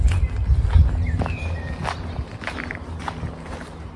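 Unhurried footsteps on a dirt and gravel towpath, a step about every half second, with a low rumble in the first second or so.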